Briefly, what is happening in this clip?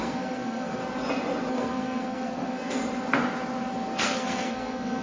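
A few short clicks and knocks, about four of them, from hands-on work on a steel mini-bike frame, over a steady hum.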